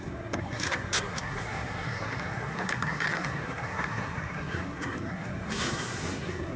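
Steady low engine hum, with scattered knocks, clicks and leaf rustles as potted plants are set onto a car's back seat.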